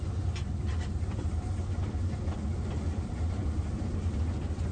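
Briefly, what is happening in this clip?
Oil-fired Bagnall 0-4-0 saddle tank steam locomotive running along the line, heard from its open cab as a steady low rumble.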